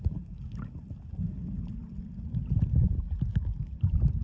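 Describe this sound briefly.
Muffled water noise picked up by a camera held underwater: a low churning rumble with irregular knocks and crackles, from water moving and splashing against the camera.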